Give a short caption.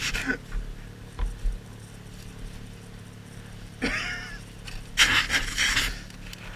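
A rider panting hard, with short bursts of voice, over a steady low hum from a dirt bike engine idling.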